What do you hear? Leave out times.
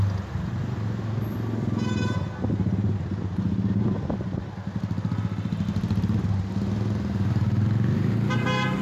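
Steady low rumble of street traffic and vehicles.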